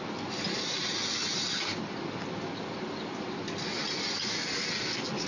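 Small toy car's motor and gears whirring in two bursts of about a second and a half as it runs across a tiled floor. There is one sharp click near the end.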